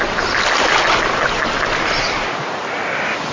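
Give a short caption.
Water splashing and rippling as Chinese mergansers swim and chase on a river, with a few short duck calls.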